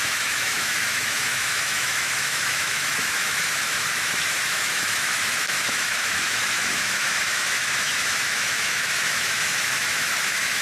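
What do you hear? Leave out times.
Pond fountain's tall jet spraying.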